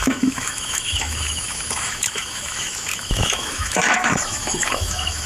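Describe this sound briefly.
Insects shrilling steadily in wet grass.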